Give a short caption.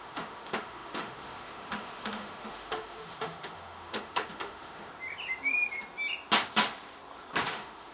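Scattered knocks and taps.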